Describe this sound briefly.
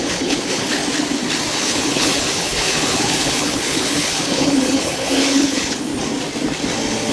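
Onboard sound of an electric rear-wheel-drive RC drift car: the motor and drivetrain whine, rising and falling in pitch as the throttle changes through the drifts, over a hiss from the hard drift tyres sliding on the smooth floor.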